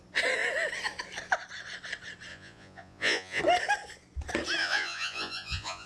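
A person laughing hard in repeated high-pitched bursts. The laughter breaks out about half a second in, pauses briefly around the middle, then starts again.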